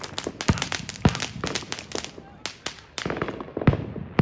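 Fireworks going off: a dense run of rapid crackling pops, broken by several louder bangs and a brief lull a little past halfway.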